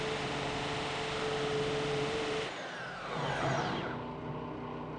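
DeWalt DWM120K deep-cut portable bandsaw running, its blade cutting through steel plate with a steady whine. About three seconds in the trigger is released and the motor winds down with a falling whine.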